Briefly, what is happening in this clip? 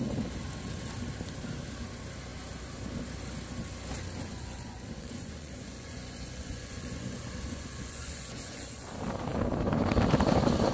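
Motor scooter riding along a dirt track: a steady low engine and road rumble.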